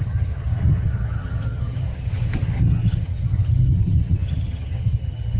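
An insect trilling as one unbroken high-pitched tone, over a low rumble with a few soft low knocks.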